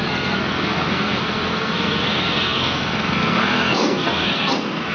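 Diesel engine of an ACE hydra 12XW pick-and-carry crane running steadily, with a few short sharp knocks about four seconds in.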